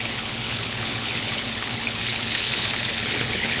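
Hanger steaks searing in hot oil in a frying pan, sizzling steadily, with a pat of butter just added and starting to melt into the oil.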